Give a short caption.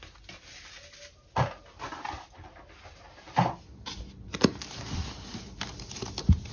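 Paper and card being handled: rustling, sliding and a few sharp light knocks, as sketchbooks are shifted and pulled from a stack.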